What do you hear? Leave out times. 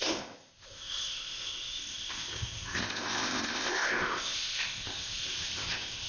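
Pneumatic air ratchet running, its exhaust air hissing steadily as it spins out bell-housing Torx bolts.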